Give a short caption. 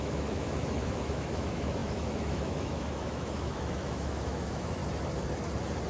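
Combine harvester running steadily while cutting ripe paddy: an unbroken, loud drone of the engine and the threshing machinery, with a deep low rumble under a hiss.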